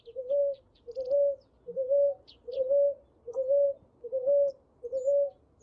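Ruddy ground dove singing: a steady series of short, soft coos repeated at an even pace, a little more than one a second. Faint high chirps of small birds sound in the background.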